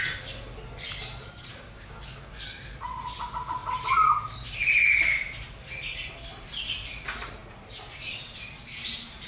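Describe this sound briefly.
Caged birds calling: repeated short high chirps and whistles, with three long trilled notes of lower pitch.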